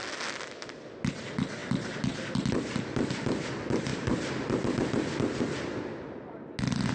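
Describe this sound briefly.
Multi-shot fireworks cake firing.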